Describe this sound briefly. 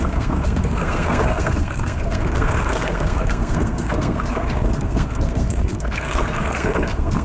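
Wind noise on the microphone with choppy water lapping and splashing against a small outrigger canoe's hull.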